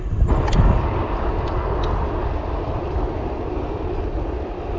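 Steady rushing noise of a bicycle ride: wind on the microphone and tyres on the road, stepping up abruptly about half a second in, with a few faint ticks in the first two seconds.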